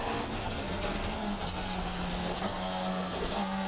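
Rally car's engine running hard at speed, heard from inside the cabin, over steady road and wind noise. The engine note changes partway through as the car shifts down from sixth to fifth gear.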